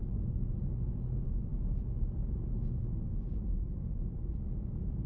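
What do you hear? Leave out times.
Steady low rumble of a car on the move, road and engine noise, with faint light ticks now and then.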